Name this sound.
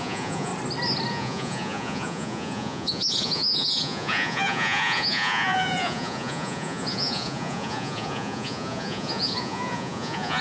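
rooster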